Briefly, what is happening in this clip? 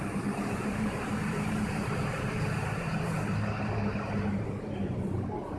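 Vans and lorries driving onto a roll-on/roll-off ferry's vehicle deck, their engines making a loud, steady low rumble.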